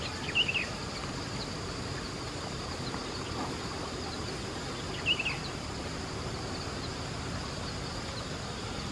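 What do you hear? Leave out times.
Rural outdoor ambience.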